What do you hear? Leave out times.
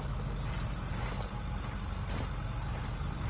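Wind buffeting the microphone over a steady low engine drone.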